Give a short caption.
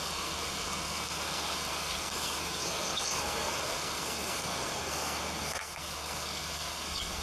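Car running with a steady background rush.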